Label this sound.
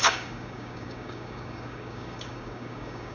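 slurping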